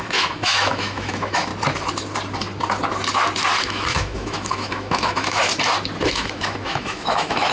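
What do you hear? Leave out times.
A cardboard box being opened by hand and gas struts in plastic bags being taken out of it.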